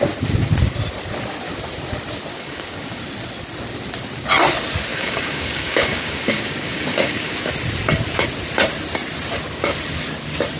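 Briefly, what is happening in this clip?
Garlic fried rice sizzling steadily in a large metal wok over a wood fire.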